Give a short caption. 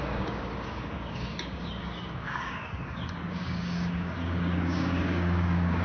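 Eating sounds: chewing sour lemon slices dressed with chili salt, with scattered sharp clicks of a metal spoon and fork against the plate.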